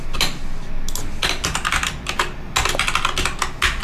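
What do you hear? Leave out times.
Typing on a computer keyboard: irregular runs of quick key clicks with a few short pauses.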